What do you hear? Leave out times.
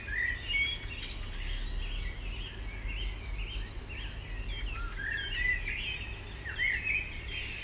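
Wild birds singing: many short chirps and trills overlapping, with a low rumble underneath.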